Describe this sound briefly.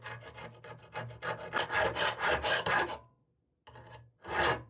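Abrasive hand strokes rubbing back and forth over the metal trowel, as in sanding or filing during its restoration. A fast, dense run of strokes comes first.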